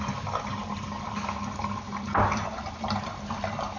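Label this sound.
draining water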